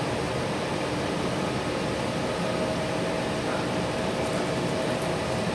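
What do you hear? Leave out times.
Gillig BRT clean-diesel transit bus heard from inside the passenger cabin: a steady drone of the diesel engine and road noise, with a few faint steady whining tones over it.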